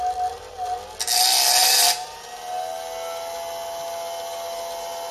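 Electric motor spinning a magnet-studded disc with a copper strip pressed against its face, heating the copper by friction. The whine wavers in pitch at first, a harsh scraping rasp comes about a second in and lasts about a second, then the whine settles into a steady pitch.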